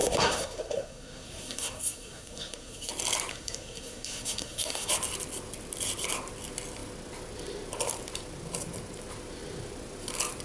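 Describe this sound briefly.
Small knife cutting into a green sweet pepper and scraping out its seeds over a plastic cutting board: scattered soft scrapes and clicks.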